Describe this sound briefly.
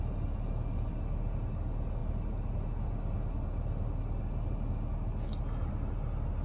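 Infiniti G37 sedan's V6 idling, heard from inside the cabin as a steady low hum.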